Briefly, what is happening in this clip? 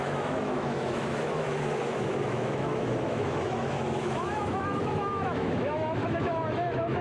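A field of dirt-track Modified race cars running hard around the oval, their V8 engines rising and falling in pitch as cars pass and go through the turns, loud and continuous.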